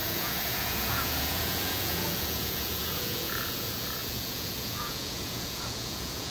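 A crow giving a few faint, short, soft calls spread over several seconds, heard over a steady background hiss.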